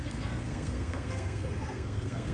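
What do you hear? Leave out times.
Busy street-market ambience: motor scooters and a car running close by under a steady low traffic rumble, with people talking nearby.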